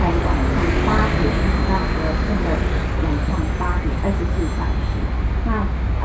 Legislative Yuan, taipei - sit-in protest
the event to stage 24-hour hunger strike, against nuclear power, Sony PCM D50 + Soundman OKM II
台北市 (Taipei City), 中華民國